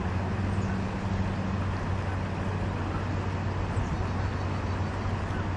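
Steady rushing of a fast-flowing river current, with a low rumble underneath.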